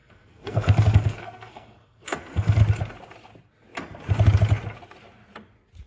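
Arctic Cat snowmobile's two-stroke engine cranked over three times, each a short run of fast, even pulses, without catching: a spark check with the engine not meant to start.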